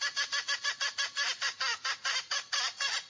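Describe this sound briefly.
Decoy hen (ไก่ก๋อย) calling for a cockerel.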